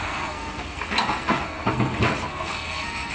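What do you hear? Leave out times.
Excavator's diesel engine running steadily while the bucket tidies and spreads soil.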